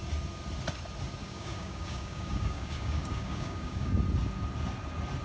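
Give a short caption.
Melbourne Metro electric suburban trains passing close by: wheels rumbling and clicking over the track under a steady high whine.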